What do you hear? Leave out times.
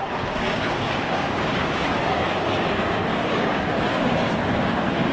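Jet noise from a formation of Aermacchi MB-339 trainers, each powered by a single Rolls-Royce Viper turbojet.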